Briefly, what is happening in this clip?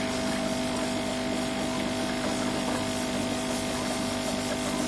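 Steady electrical hum with a couple of held tones, unchanging throughout.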